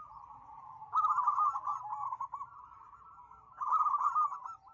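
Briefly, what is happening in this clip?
Several zebra doves (perkutut) cooing over one another in a busy chorus.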